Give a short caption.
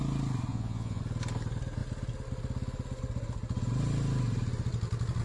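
Motorcycle engine running under load.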